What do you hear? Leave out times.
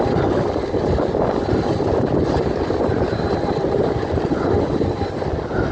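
Steady rush of wind and tyre noise from an e-bike riding along a road. It swells louder a few times as traffic passes.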